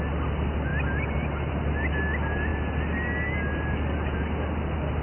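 Steady outdoor background noise with a run of short, faint whistled bird calls, some hooked upward, from about half a second in to about four seconds in.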